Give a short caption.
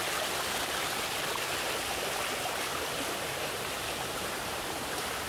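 Shallow water rushing and splashing steadily over the rock ledges of a terraced cascading waterfall.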